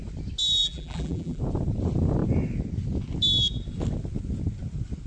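Short shrill signal tones, twice, about three seconds apart, over a steady low background noise; the tones keep a regular interval that paces the group's changes of exercise position.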